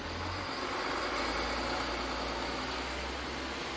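A motor vehicle with a low engine rumble passing close by in the street, its noise swelling about a second in and easing near the end.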